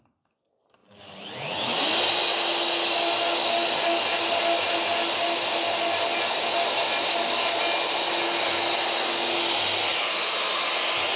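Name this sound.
router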